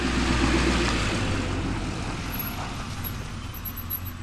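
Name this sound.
road vehicle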